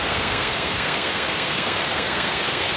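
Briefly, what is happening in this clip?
Waterfall rushing steadily, white water cascading close by over rocks.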